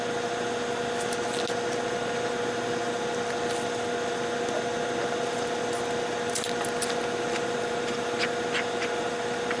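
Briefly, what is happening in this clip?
Steady background hum made of several held tones, with faint scattered clicks and taps.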